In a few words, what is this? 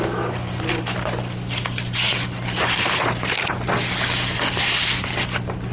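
paper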